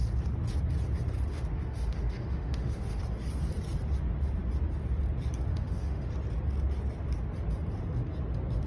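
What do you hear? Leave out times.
Paper being handled at a craft table: faint rustles and light clicks over a steady low rumble.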